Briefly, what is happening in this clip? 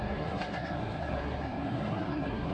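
Diesel locomotive of DR class 120 running steadily, its Kolomna 14D40 two-stroke V12 diesel engine throbbing.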